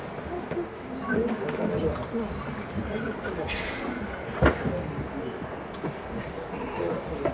Inside the beautiful old theatre building. The sound of the audience first clapping then watching noisily the beginning of a dance show.
international city scapes - social ambiences and topographic field recordings
5 May 2012, 21:00